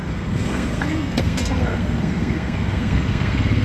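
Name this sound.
vehicle engine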